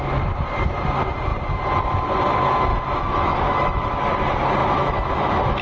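Steady running noise inside an E5 series Shinkansen passenger car: a continuous rumble and hiss with a faint steady whine.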